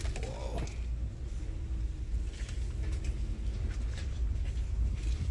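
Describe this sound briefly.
Inside a car moving slowly over a rough dirt track: a steady low rumble of engine and tyres, broken by scattered knocks as the car bumps over ruts.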